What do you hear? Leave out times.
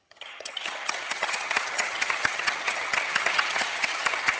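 Audience applause.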